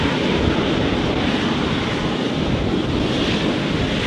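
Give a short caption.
Harrier jet engine whine falling steadily in pitch as the engine winds down.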